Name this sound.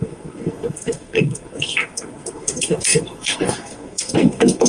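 clicking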